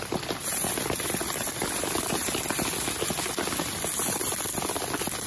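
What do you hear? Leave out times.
Bacon sizzling and crackling in a small frying pan over a wood fire, a dense, steady crackle, with rain pattering around it.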